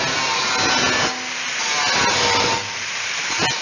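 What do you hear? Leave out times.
Angle grinder with a flap disc grinding along the edge of a sheet-metal bonnet, taking down high spots to fair the curve.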